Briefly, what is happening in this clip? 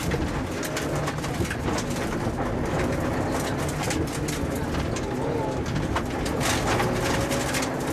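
Mitsubishi Lancer Evolution rally car at speed on a gravel stage, heard from inside the cabin: its turbocharged four-cylinder engine running hard with the pitch rising and falling through the gears, over a constant clatter of gravel striking the underbody and wheel arches.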